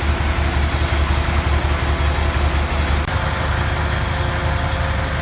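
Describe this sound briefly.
Diesel engine of a Sumitomo ST500M mechanical truck crane running steadily.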